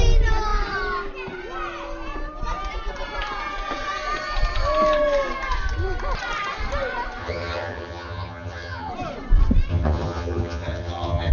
Taranto, città vecchia, costruzione park Urka di LABuat - Taranto voci dal ParkUrka LABuat